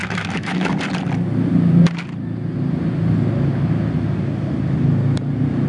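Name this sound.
plastic toys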